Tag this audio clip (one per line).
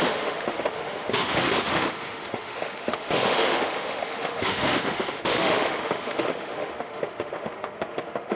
bang
banger
bomb
boom
celebration
explosion
feuerwerk
fire-crackers
firecrackers
firework
fireworks
happy
lights
new-year
new-years-eve
night
party
rocket
rockets
silvester
year